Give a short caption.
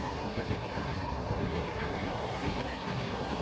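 Passenger express hauled by a WAP-7 electric locomotive, passing at speed.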